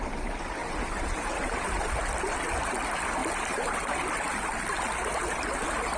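Shallow, fast river water rushing steadily over a riffle.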